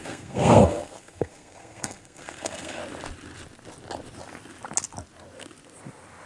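Crunching bites and chewing of a korech sandwich, matzah folded around horseradish-style wasabi paste, charoset, herbs and a lettuce leaf. A louder crunch comes about half a second in, followed by quieter chewing with small clicks.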